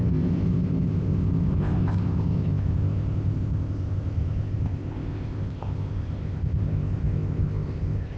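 A motor engine running steadily with a low hum, strongest in the first couple of seconds and then easing off.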